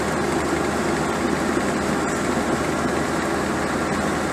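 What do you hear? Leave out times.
Steady road and engine noise heard inside the cabin of a car driving along at a constant speed.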